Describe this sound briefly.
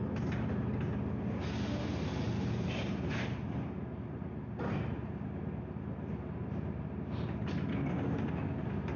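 ED4M electric train heard from inside the carriage: a steady low rumble.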